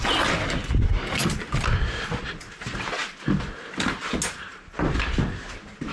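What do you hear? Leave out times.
Irregular knocks, clicks and rustling of someone walking while carrying and handling a camera.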